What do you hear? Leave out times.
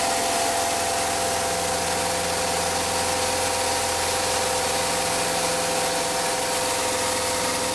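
The rebuilt engine of a 1973 Caravelle cuddy-cabin fishing boat running steadily under way, heard from inside the wheelhouse over a steady rushing noise.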